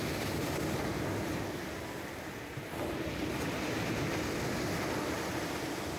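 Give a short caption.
Sea surf breaking and washing up a pebble beach. The rush of water swells and fades with each wave, about three surges in all.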